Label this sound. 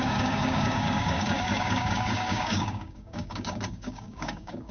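tubing cutter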